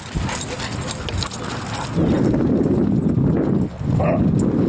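Wind buffeting the microphone in gusts, with crunching steps on a dirt and gravel path.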